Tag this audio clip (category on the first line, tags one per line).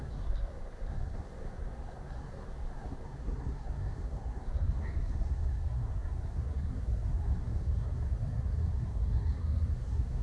Soundscapes > Nature
alice-holt-forest
field-recording
meadow
natural-soundscape
nature
phenological-recording
raspberry-pi
soundscape